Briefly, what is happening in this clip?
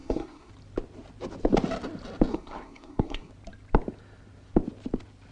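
Irregular footsteps and knocks on wooden floorboards, with water splashing and dripping into a metal basin as a wet cloth is wrung out.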